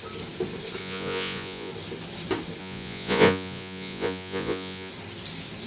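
Browned fried onions being scraped off a china plate and tipped into a blender jar: a handful of short clinks and knocks against the plate and jar, the loudest about three and a half seconds in.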